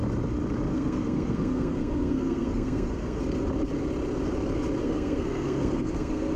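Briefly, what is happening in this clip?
Zongshen RX3 motorcycle's single-cylinder engine running steadily under way on a dirt road, under a loud, even rumble of road noise.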